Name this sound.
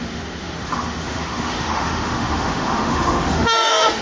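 train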